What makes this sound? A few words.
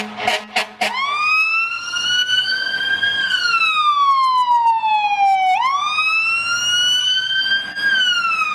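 siren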